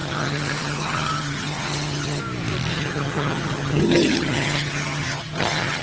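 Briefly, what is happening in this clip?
Motocross bike engine revving up and down again and again as the throttle is opened and shut.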